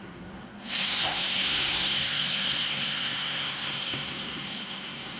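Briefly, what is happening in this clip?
5-litre mini keg's vent tap opened to air the keg: gas hisses out through the vent.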